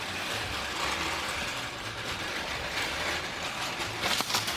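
Empty shopping cart being pushed over a parking lot, its wheels and wire basket rattling steadily, with a burst of louder clanks about three and a half seconds in.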